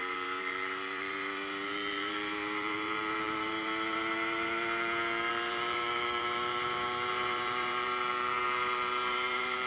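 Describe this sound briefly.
Jawa Babetta moped's 50 cc two-stroke engine running under way with a high buzzing note that climbs slowly.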